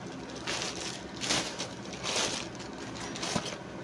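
Plastic courier packaging rustling and crinkling as it is handled, in four short bursts.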